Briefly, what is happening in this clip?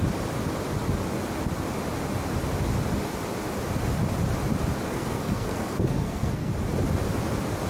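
Wind buffeting the microphone with a low rumble over a steady wash of surf.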